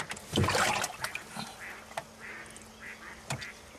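Ducks quacking repeatedly, short calls a fraction of a second apart. About half a second in, water splashes loudly as the pike moves in its tub, and two sharp clicks come near the end.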